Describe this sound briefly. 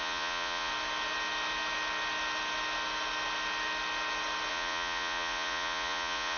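Panasonic hair dryer running steadily: a motor whine of several fixed tones over the hiss of blowing air.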